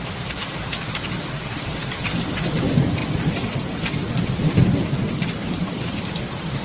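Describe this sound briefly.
Heavy rain pouring down.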